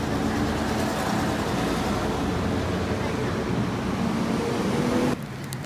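Street traffic: a motor vehicle passing close by, engine and tyre noise with a slight rise in engine pitch, cutting off suddenly about five seconds in.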